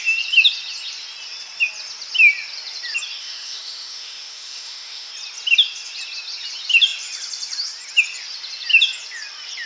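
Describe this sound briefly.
Nature ambience: many short bird chirps and whistles, coming irregularly, over a steady high-pitched insect drone.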